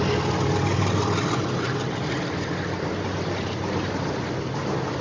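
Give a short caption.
Goods train running past at speed.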